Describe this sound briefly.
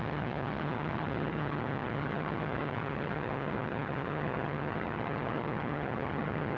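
Steady rush of water from a pool's rock waterfall spilling into the pool, an even, unbroken noise.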